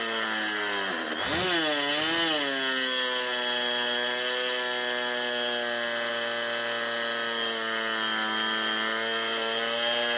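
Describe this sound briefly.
OS .61 FSR two-stroke glow engine running steadily at high speed.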